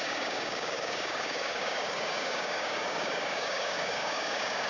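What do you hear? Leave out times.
Eurocopter EC120 Colibri helicopter running on the ground with its main rotor turning: a steady turbine whine and rotor noise that holds at an even level throughout.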